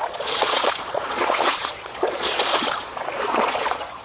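Someone wading through shallow marsh water among tall grass: irregular sloshing steps, with grass brushing and rustling against the legs.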